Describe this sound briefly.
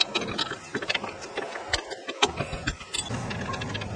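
Light, irregular metallic clicks and clinks of hub-bearing mounting bolts being threaded by hand into the steering knuckle, with the new wheel hub assembly shifting against the knuckle.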